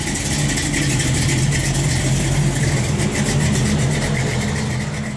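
A vehicle engine idling steadily, fading out near the end.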